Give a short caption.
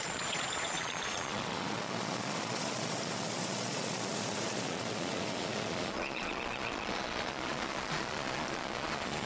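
Outdoor nature ambience: a steady rushing noise with a high, even whine and scattered short chirps.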